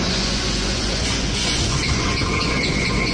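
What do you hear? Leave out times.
Glue-lamination toilet paper and kitchen towel making machine running.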